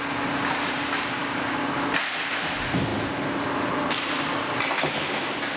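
Ice hockey play: a steady hiss of skates on ice, broken by several sharp knocks of sticks and puck, the loudest about one and a half seconds in.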